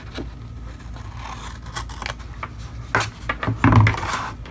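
Scissors snipping through thin cardstock with a faint papery rustle, then a few sharp clicks and taps near the end as the scissors are put down and the paper box is handled on a cutting mat.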